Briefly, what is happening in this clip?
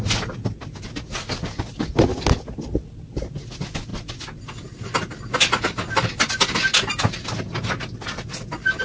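Irregular clicks, knocks and metallic rattles as a sheet of quarter-inch drywall is handled on a drywall lift and cranked up against the ceiling. A few sharp knocks stand out.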